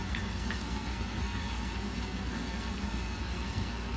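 Steady background noise: a low rumble with an even hiss, no distinct events.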